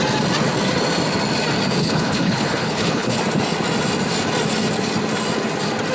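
Sod harvester running steadily, its engine and turf conveyor making a dense mechanical noise.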